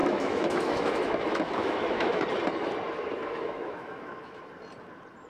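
Narrow-gauge railway goods wagons rolling past, their wheels clicking and clattering over the rail joints. The rumble fades away over the last couple of seconds as the train moves off.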